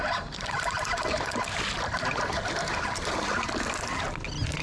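Water splashing and trickling at the surface where a hooked fish is being reeled toward the boat, with scattered light clicks throughout.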